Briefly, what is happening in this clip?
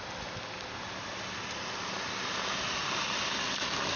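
Honda Element driving up and passing close.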